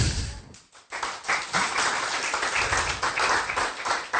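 Audience applauding at the close of a lecture: a short burst of noise at the start, then steady clapping from about a second in, tailing off near the end.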